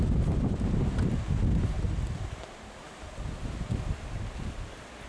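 Wind buffeting the microphone in uneven low gusts, strong at first and easing off about two and a half seconds in.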